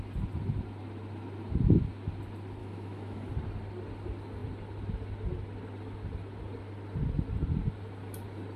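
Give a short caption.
Steady mechanical room noise like a running fan, with a constant low hum, broken by a few dull low bumps.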